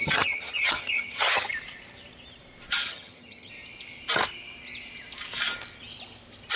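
Small shovel digging in sand: a series of short separate scoops and scrapes with pauses between them.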